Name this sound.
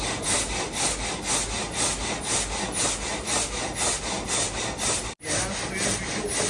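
frame saw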